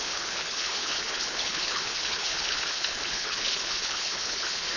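Small stream's water running through a bamboo-slat fish trap and spilling down beside it: a steady rush of trickling, splashing water.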